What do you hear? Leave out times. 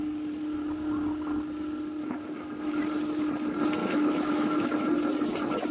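Motorboat engine running at a steady drone.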